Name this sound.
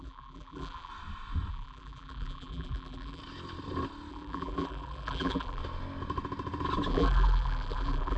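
dirt bike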